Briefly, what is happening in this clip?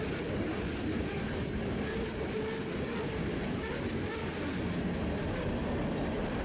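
Freight train's tank cars and covered hopper cars rolling past steadily, wheels clattering over the rails.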